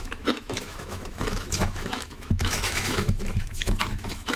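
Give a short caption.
Close-miked crunching and chewing of shaved ice topped with matcha, the small ice crystals crackling between the teeth in quick, uneven bites throughout.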